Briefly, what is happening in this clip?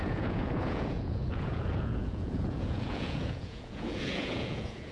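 Wind buffeting the microphone while a snowboard slides and scrapes over packed, groomed snow on a downhill run, the hiss swelling and easing with each turn.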